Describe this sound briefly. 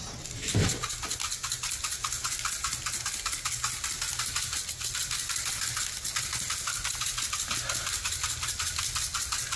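Pepper and garlic salt being dispensed from a spice container over steaks.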